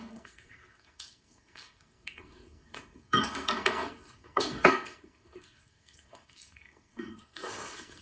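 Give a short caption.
Two people slurping udon noodles and chewing, in irregular short bursts, with occasional clicks of chopsticks and spoons against bowls and the pan.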